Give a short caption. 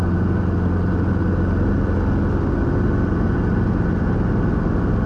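Robinson R22 helicopter in flight.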